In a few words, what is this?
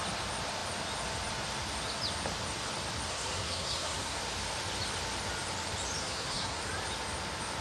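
ambience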